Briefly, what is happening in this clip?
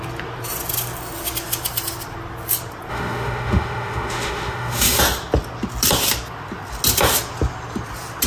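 Kitchen knife cutting an apple on a wooden cutting board: small crisp clicks as the blade cuts through.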